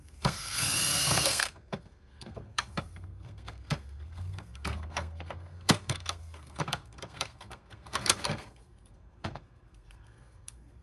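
Cordless drill-driver spinning for about a second to back out a screw from a DVD player's chassis, its motor pitch rising and then falling. Then many small clicks and clatter of screws and plastic parts being handled, with a second short burst of noise near the end.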